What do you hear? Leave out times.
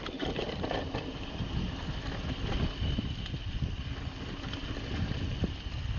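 Mountain bike rolling fast down a dirt-and-rock singletrack: wind buffets the microphone and the tyres rumble over the trail, with scattered knocks and rattles from the bike as it goes over bumps.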